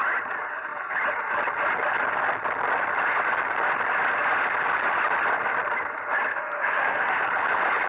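RC off-road buggy driving fast, heard from a camera mounted on the car: a steady, loud motor-and-tyre noise as it runs over paving and then onto loose dirt, with scattered faint ticks.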